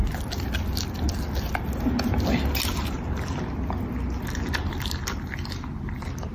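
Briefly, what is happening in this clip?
A German Shepherd chewing chicken schnitzel, with many quick, irregular clicks of the jaws and teeth.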